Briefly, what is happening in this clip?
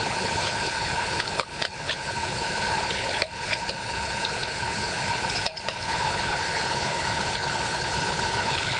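Steady roar of a camp gas burner, broken by a few sharp clinks of glass and metal against a stainless steel pot as a bottle of sauce is poured in.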